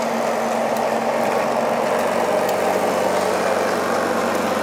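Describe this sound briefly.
Shark AV2501S robot vacuum running on carpet: a steady whir with a low hum underneath.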